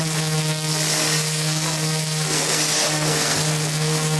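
A motor running with a steady, even-pitched hum, dipping briefly about three seconds in.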